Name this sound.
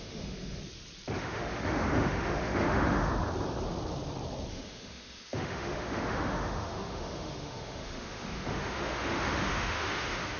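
thunder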